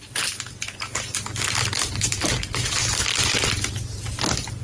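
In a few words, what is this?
plastic bag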